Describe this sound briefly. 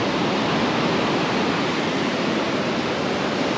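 Ocean surf breaking and washing up a sand beach: a steady rushing noise.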